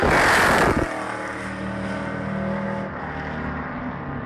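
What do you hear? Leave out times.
Historic race cars' engines running on the circuit, rising and falling in pitch as they rev through the gears and pass by. Several short, very loud rushes of noise cut in over them.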